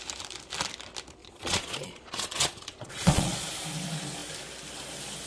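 Crinkling and tearing of the packaging around a frozen slab of jowl bacon as it is handled. About three seconds in, a tap is turned on and water runs steadily.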